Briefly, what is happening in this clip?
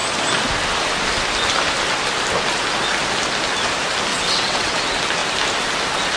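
Steady rain falling, an even hiss of many drops with now and then a slightly louder drop.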